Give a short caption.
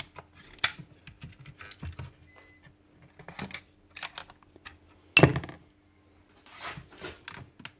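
Hand tools clicking and knocking on the metal parts of a Bosch GSH 11 E demolition hammer as it is taken apart, over a faint steady hum.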